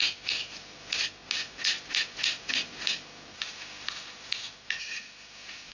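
Kitchen knife dicing a tomato on a bamboo cutting board: a run of sharp knocks as the blade strikes the board, about three a second, then fewer and further apart, stopping about four and a half seconds in.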